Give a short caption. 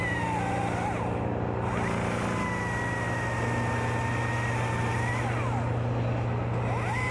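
Engine running steadily at a constant speed.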